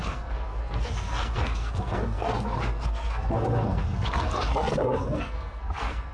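Two boxer dogs growling at each other in rough play-fighting, in irregular bursts with the loudest a little before the end.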